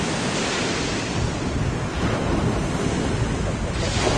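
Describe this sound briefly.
Sea waves breaking and washing up a shingle beach.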